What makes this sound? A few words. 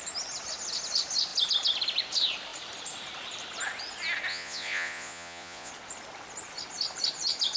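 bird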